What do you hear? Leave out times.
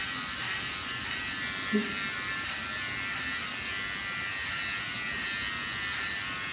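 Electric hair clippers running with a faint, steady buzz as they trim hair.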